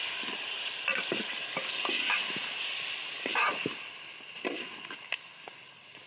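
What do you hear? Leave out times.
Mutton and masala sizzling in a metal pot as a splash of water hits the hot browned meat, with a metal ladle clinking and scraping against the pot as it is stirred.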